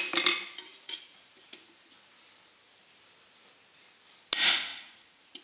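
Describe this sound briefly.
Hammer blows on a slitting punch driven into a hot steel bar on an anvil, metal ringing on metal.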